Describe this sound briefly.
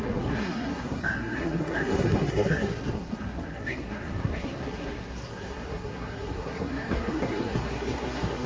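San Diego Coaster push-pull commuter train passing cab car first, with its diesel-electric locomotive pushing at the rear.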